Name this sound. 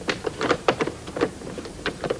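clicks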